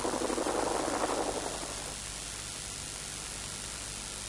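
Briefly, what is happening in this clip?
Steady hiss of an old film soundtrack.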